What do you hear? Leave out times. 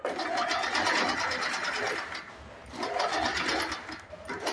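Small electric sewing machine stitching a straight seam along a blouse tuck, its needle running at a fast, even clatter.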